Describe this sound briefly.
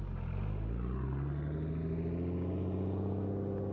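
Car engine running.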